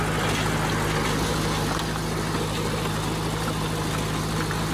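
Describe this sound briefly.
Heavy earthmoving machine's diesel engine running steadily.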